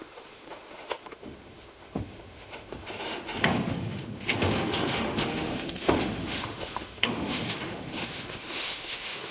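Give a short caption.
A horse's hooves knocking and thudding on the floor of a steel stock trailer as it steps in and moves about, with scuffling in between.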